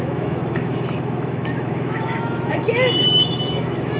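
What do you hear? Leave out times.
Players' voices shouting on an open soccer field over a steady low hum of outdoor noise.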